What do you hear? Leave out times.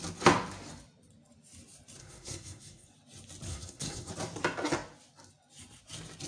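A kitchen knife slicing the tough, scaly skin off a whole pineapple on a cutting board.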